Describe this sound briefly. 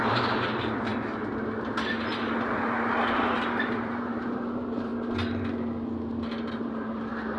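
Cabin noise of a ZiU-682G trolleybus under way: steady running and road noise with a constant hum, swelling louder a few times as it drives.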